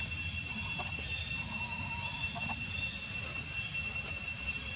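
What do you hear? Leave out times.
Outdoor ambience: a steady high-pitched insect drone over a low rumble.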